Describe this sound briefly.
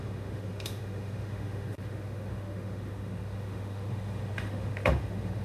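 Glass jars knocking as they are handled with a metal jar lifter and set down on a wooden cutting board.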